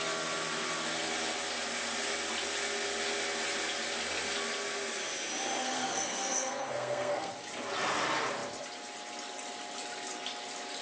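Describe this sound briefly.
CNC milling machine cutting aluminium angle under flood coolant: the spindle and stepper-driven axes run with steady whining tones that shift in pitch as the cutter moves, over the hiss of the cut.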